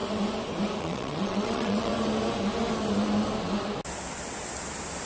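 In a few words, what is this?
motor, fountain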